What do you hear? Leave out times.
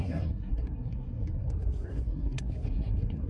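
Steady low road and engine rumble inside a moving car's cabin, with brief snatches of a voice over it.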